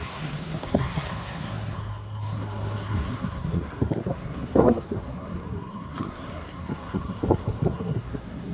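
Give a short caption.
Hobao DC1 RC rock crawler's small electric motor and gears running as it climbs loose red dirt, with a steady low hum early on giving way to tyres scrabbling and crunching over dirt and stones.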